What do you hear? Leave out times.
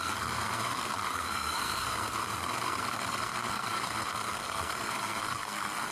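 Craftsman V20 10-inch cordless (20-volt battery) chainsaw running under load with a steady whine, its chain biting slowly into a very hard old hardwood stump, cutting, though not very much, 'like cutting through concrete'.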